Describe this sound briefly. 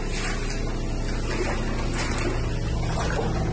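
Muddy floodwater rushing across a flooded floor and around furniture, with scattered splashes and knocks, over a low steady hum.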